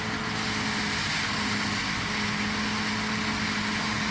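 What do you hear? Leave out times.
Combine harvesters running steadily under load while harvesting, engine and threshing machinery making a constant drone with a steady hum.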